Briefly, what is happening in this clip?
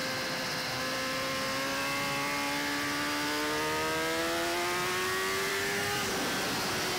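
Kawasaki ZX-10R's inline-four engine under hard acceleration.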